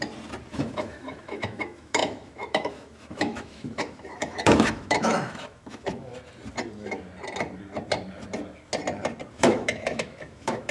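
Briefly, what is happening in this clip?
Irregular metallic clicks and knocks from a rod tool working inside an aluminium wing leading edge, pushing out a bird-strike dent.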